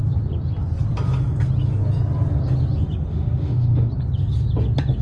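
Birds chirping faintly over a steady low hum, with a few light clicks and knocks from a metal wire shelf being picked up and moved.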